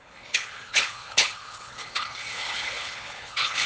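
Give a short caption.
Sharp metal clanks and knocks from steel carport framing being handled and set down.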